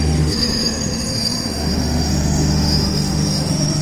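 Garib Rath Express coaches rolling past on arrival, their wheels squealing in several high, wavering tones, over a steady low hum from the train's diesel-generator power car.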